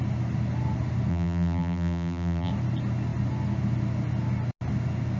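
Steady low electrical hum of background noise, with faint short tones about once a second. The sound cuts out completely for a moment about four and a half seconds in.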